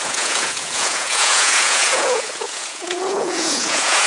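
Alpine skis scraping and carving on hard-packed groomed snow, the hiss swelling with each turn as the skier slows. A short pitched cry, like a distant shout, is heard twice a little after the middle.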